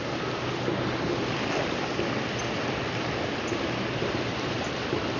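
Steady rush of shallow creek water flowing.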